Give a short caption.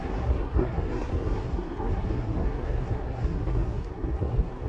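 Wind buffeting the microphone of a handlebar-mounted camera while riding along a road, with a steady hum from the moving vehicle underneath.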